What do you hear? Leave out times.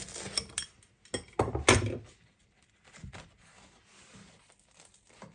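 A crisp-based pizza being cut on a wooden board: the crust crackles and tears, with irregular sharp knocks and scrapes of the blade against the board.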